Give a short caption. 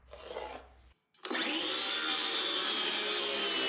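Scrapes and knocks of boards being handled and marked.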